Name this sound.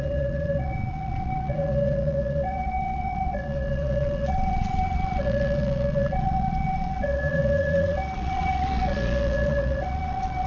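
level crossing alarm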